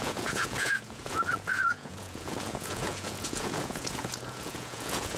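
A few short whistled notes, loud and close, about a half to one and a half seconds in, over the steady crunching of footsteps on a dirt trail.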